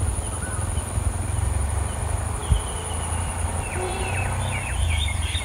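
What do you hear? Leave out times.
Birds calling in a wet meadow.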